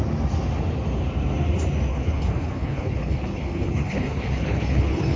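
Steady low rumble of city street traffic, with a few faint ticks and a steady hum that comes in about halfway through.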